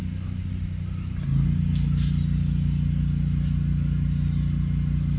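Steady low hum of an idling vehicle engine, growing slightly louder about one and a half seconds in.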